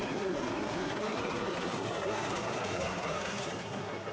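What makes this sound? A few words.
steam locomotive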